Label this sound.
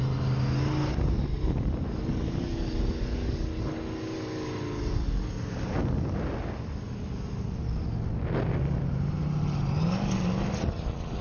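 wind noise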